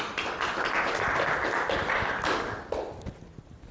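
Applause from a small audience: many hands clapping, dying away about three seconds in.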